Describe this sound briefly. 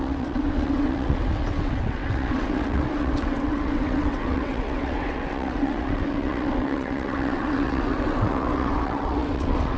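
Bicycle rolling along a paved path: the steady rumble and hum of the tyres, with wind rushing over the microphone.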